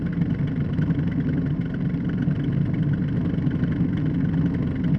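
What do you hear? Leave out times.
Engine and pusher propeller of a North Wing ATF ultralight trike running at low power.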